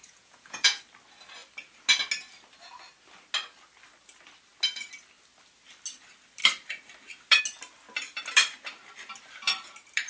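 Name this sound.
cutlery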